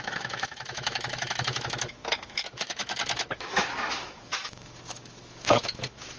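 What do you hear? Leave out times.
Hand-tool work on the engine.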